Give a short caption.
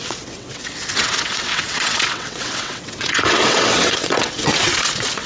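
Cornstarch chunks crunching and crumbling as they are squeezed and broken apart by hand into powder, in irregular bursts.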